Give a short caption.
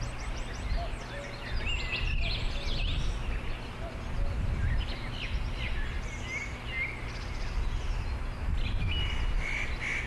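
Ravens calling repeatedly in short, rough notes, over a steady low rumble of background noise.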